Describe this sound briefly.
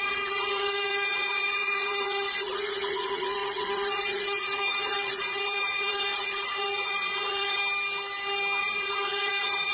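CNC milling machine spindle running at high speed while an end mill cuts aluminium plate: a steady whine of constant pitch with a high hiss above it.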